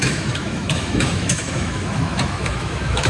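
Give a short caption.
Arcade din: a steady low rumble of machines and room noise, with many sharp clicks and clacks scattered irregularly through it.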